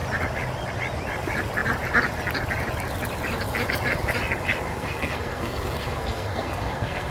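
Ducks and gulls on a pond calling: a fairly faint scatter of short quacks and cries, many in quick succession.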